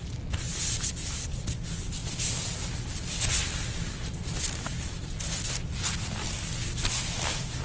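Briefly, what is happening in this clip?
Soft-tissue scraping.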